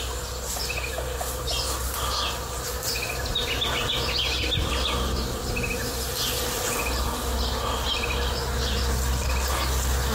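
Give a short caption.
Bees buzzing steadily around apple blossom, with short high chirps scattered throughout.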